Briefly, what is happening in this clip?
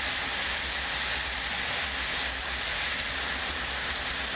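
Helicopter in level flight, heard from a camera on its outside: a steady, loud engine and rotor drone with a strong low rumble, mixed with rushing air over the microphone.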